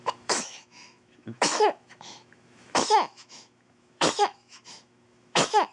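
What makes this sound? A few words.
baby sneeze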